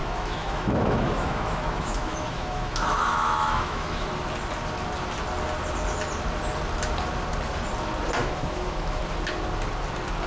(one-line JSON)
{"title": "Berlin Bürknerstr., backyard window - autumn morning, workers, distant church bells, light rain", "date": "2014-11-19 10:00:00", "description": "an autumn morning, workers, distant church bells, light rain, nothing special happens\n(Sony PCM D50)", "latitude": "52.49", "longitude": "13.42", "altitude": "45", "timezone": "Europe/Berlin"}